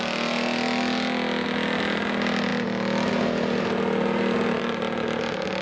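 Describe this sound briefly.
Gasoline V8 of a stock Chevrolet squarebody pickup working hard under load as it drags a weight-transfer pulling sled, the engine note rising and falling in pitch throughout.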